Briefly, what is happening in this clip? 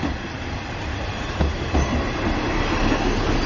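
KiHa 20 diesel railcar pulling into a station: the rumble of its diesel engine and wheels grows steadily louder as it comes near, with a few sharp knocks of the wheels over rail joints.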